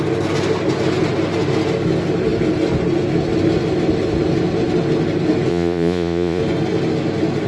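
Commercial potato peeler with a 1 HP copper-wound electric motor, running steadily with its drum empty: a constant mechanical hum.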